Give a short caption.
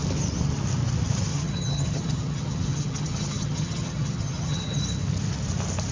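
Outdoor ambience.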